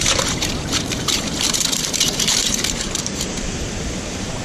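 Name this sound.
fish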